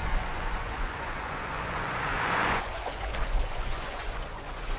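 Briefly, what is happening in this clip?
Wind buffeting the microphone in uneven gusts.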